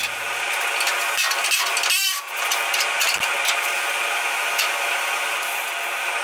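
A metalworking power tool running on car-body sheet metal: a steady hiss with many sharp clicks through it, dipping briefly a little over one and a half seconds in.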